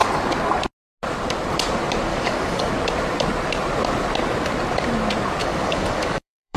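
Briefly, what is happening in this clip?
A rocky forest stream running steadily.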